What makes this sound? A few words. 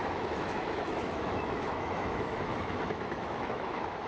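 train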